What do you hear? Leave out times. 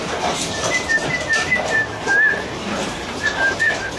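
A dog whining: a thin, high, wavering whine that keeps breaking up and slowly falls in pitch, over scattered clicks and knocks of dogs eating dry food from steel bowls.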